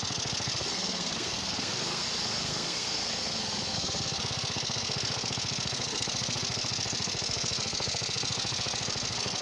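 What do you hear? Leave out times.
Briggs & Stratton 12 hp flathead vertical-shaft lawn tractor engine running steadily while its carburetor idle screws are adjusted to set the idle.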